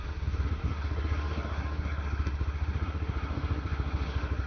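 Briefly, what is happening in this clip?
Kawasaki Estrella BJ250A's four-stroke single-cylinder engine and exhaust running under way.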